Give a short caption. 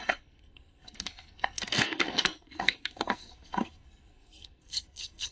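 Toy vegetables and a wooden toy knife handled on a wooden cutting board: scattered clicks and taps.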